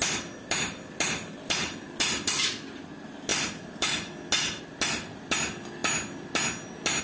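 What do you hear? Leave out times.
Metalworking in a workshop: a bench grinder grinding steel with rapid strikes over it.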